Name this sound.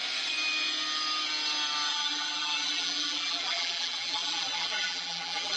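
power tool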